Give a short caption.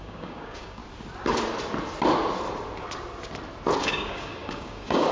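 Tennis ball struck back and forth in a rally.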